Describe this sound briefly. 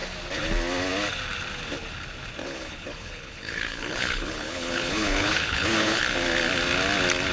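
Suzuki RMX 250 two-stroke single-cylinder dirt bike engine being ridden, its pitch rising and falling again and again as the throttle is opened and shut.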